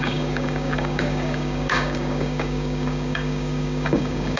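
Plastic casing of a mirror-type dashcam clicking as a pry tool is worked along its seam, prising the halves apart. About five sharp, irregularly spaced clicks, the loudest about two seconds in.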